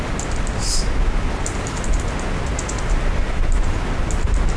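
Computer keyboard being typed: a handful of scattered key clicks as a short command is entered, over a steady low background rumble.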